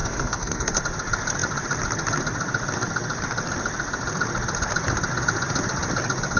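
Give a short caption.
Miniature steam train running along its track, heard from on board: a steady rolling rumble and clatter of the wheels on the rails.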